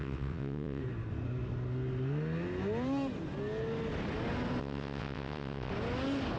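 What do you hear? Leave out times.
2016 Polaris RMK 800 snowmobile's two-stroke twin engine running through a Bikeman aftermarket exhaust can, heard from the rider's seat.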